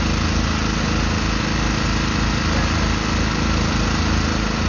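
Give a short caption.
Steady engine drone of demolition machinery: a high-reach demolition excavator working on a concrete tower block.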